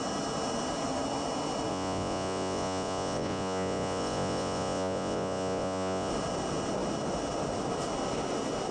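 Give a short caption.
A New York City subway train running through a tunnel, heard from inside the car: a loud, steady noise of wheels on rails.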